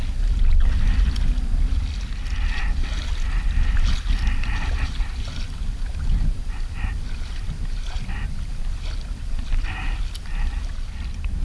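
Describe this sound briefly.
Kayak paddle strokes splashing in the water, with water lapping along the hull, over a steady low rumble.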